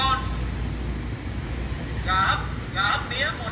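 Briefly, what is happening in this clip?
A recorded voice warning from a railway level-crossing loudspeaker.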